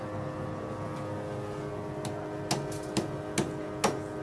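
Cleaver chopping jerk chicken on a thick wooden chopping block: sharp chops about two a second, starting a little past halfway, over a steady background hum.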